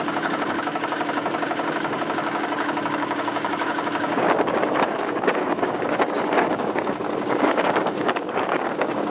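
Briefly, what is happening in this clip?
Boat engine running steadily, a drone with a rapid knocking beat.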